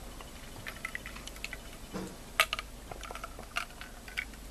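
A glass of iced drink tipped up and drunk from: a few faint, sharp clinks of ice cubes against the glass, the clearest about two and a half seconds in, with soft liquid sounds.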